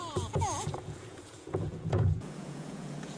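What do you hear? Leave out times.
Clear plastic bag crinkling as a freshly caught bigfin reef squid is dropped into it.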